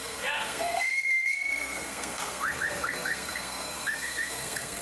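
Steady steam hissing from live-steam miniature locomotives being prepared, with one short, high whistle tone about a second in. Several quick rising chirps follow.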